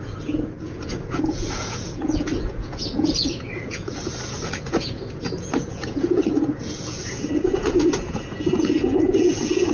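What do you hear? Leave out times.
Pigeons cooing in repeated low phrases, with a few sharp clicks and knocks scattered through.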